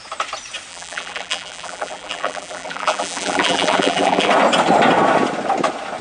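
Ruston Proctor steam traction engine on the move: a steady hiss of steam with short, sharp exhaust beats at uneven intervals. The sound grows louder about halfway through and eases off near the end.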